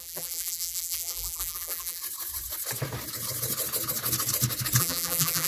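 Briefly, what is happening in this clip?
A wire brush scrubbing a rusty steel knife blade in a tub of liquid, a wet rasping scratch that stops and starts as the rust and sludge are worked off.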